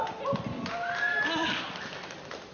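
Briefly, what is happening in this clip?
Several people's voices calling out in a gymnasium.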